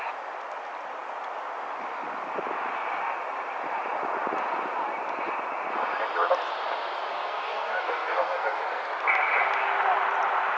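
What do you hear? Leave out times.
Airband scanner radio.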